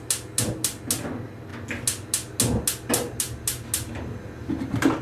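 Gas hob's spark igniter clicking rapidly, about four clicks half a second in two runs, while the burner under a pressure cooker is lit. A single knock near the end.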